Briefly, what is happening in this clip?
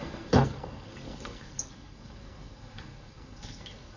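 Goat's-milk curd being ladled by hand into small perforated cheese moulds: wet dripping and splashing of curd and whey, with small knocks of the ladle.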